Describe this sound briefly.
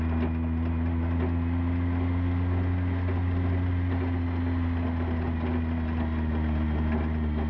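Rally car's engine, heard from a camera mounted on the car, running at moderate, mostly steady revs that rise and fall slowly, with a few brief dips as the throttle eases off.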